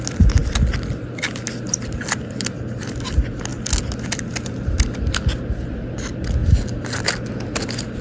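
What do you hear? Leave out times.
Clear plastic false nail tips and their plastic storage case clicking and tapping as they are handled, in irregular sharp clicks with a few dull bumps.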